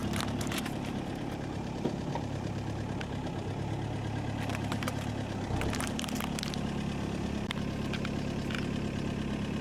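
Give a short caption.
A car's tyre rolling over hollow plastic toys and crushing them.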